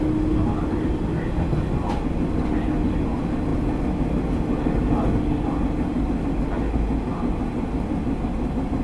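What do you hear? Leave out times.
Interior running sound of a 103 series electric train, taken in motor car MoHa 103-385 above its traction motor: a steady rumble of wheels on rail with a humming motor-and-gear tone.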